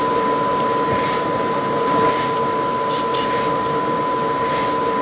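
Powder-bed 3D printer running: a steady mechanical hum with a constant high whine and a soft swish about once a second.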